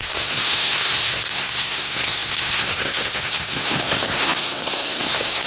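Tall dry grass and reeds rustling and crackling close to the microphone as they are pushed through, with many small snaps.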